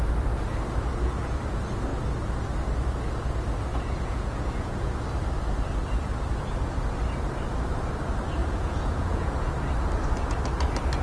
Ein Tag an meinem Fenster - 2020-03-31
Landkreis Göppingen, Baden-Württemberg, Deutschland, March 2020